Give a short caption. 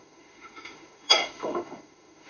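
Metal pliers clinking and knocking against a ceramic plate, about eight sharp, ringing clinks at irregular intervals, as a heat-softened IC chip's plastic package is broken apart over it.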